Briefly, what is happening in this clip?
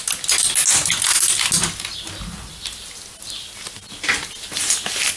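Scattered small plastic clicks, taps and scrapes as a mechanical keyboard's keycaps and Cherry MX switch parts are pried out and handled with tweezers and gloved fingers. The clicks come in uneven clusters, with a few sharper ones standing out.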